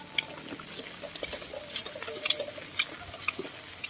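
Footsteps on a concrete road, about two steps a second, with faint calls in the background.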